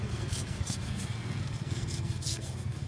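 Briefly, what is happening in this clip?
Cleaver shaving the skin off a whole pineapple in quick, irregular scraping cuts, with a plastic bag rustling, over a steady low background rumble.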